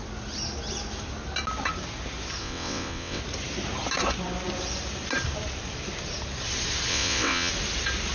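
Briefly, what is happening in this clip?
Marinated beef ribs sizzling on a wire grill over charcoal, with metal tongs clicking sharply against the grate now and then.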